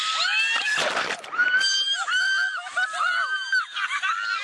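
Several people screaming and whooping in overlapping high cries as a raft runs whitewater rapids, with a splash of a wave about a second in and the rush of the river underneath.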